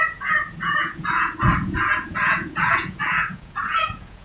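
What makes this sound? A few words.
chicken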